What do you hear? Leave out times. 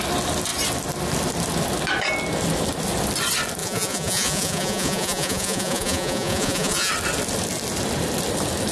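Eggs frying in oil on a Camp Chef flat-top griddle: a steady sizzle, broken about half a dozen times by brief scrapes and clicks of a metal spatula on the griddle and plates.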